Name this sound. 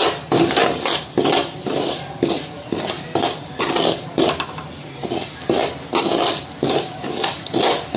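ladle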